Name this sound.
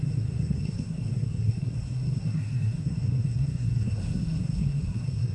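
rumble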